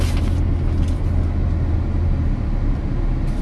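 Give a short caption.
Steady low hum of a car idling, heard inside the closed cabin.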